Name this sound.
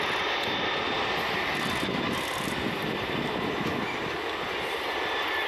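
jet airliner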